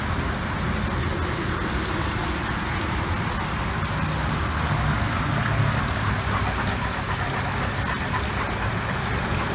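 Steady low outdoor background rumble with a soft hiss and no distinct events; a man's voice begins near the end.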